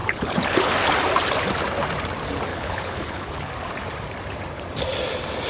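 Small waves on a flat sea lapping and washing among shoreline rocks, a faint wash that swells about half a second in and slowly dies away.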